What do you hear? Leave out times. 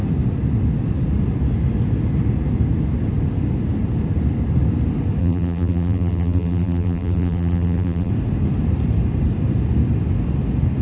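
Steady low rush of engine and airflow noise inside the cabin of an Airbus A321 airliner in flight.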